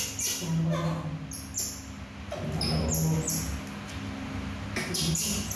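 Baby macaques squeaking: short, high-pitched chirps come in a quick cluster at the start and again near the end, and a few single squeaks in between glide down in pitch.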